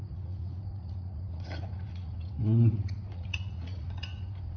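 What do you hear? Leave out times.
Metal spoon and fork clinking against dishes and bowls during a meal: a handful of short, sharp clinks, some with a brief ring, over a steady low hum.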